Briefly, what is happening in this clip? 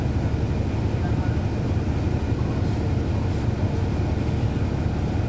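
Cummins ISL9 diesel engine of a 2011 NABI 40-SFW transit bus, heard from on board.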